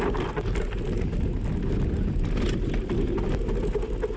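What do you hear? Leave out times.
Canyon mountain bike rolling downhill over a rocky dirt trail, heard close up on the bike: a steady low rumble of knobby tyres on gravel and stones, with many small knocks and rattles from the bike.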